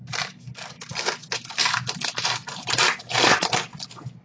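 Foil wrapper of a 2019 Donruss Optic football trading-card pack being torn open by hand. A quick run of rips and crinkles lasts about four seconds, loudest near the end as the wrapper comes apart.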